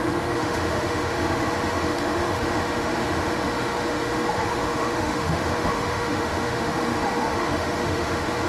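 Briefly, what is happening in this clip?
Steady machine hum with a constant droning tone, with a few faint light ticks over it.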